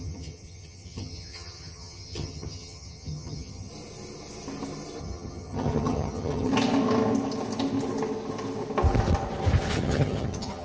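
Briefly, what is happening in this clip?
Water running in a bathroom sink whose drain is clogged.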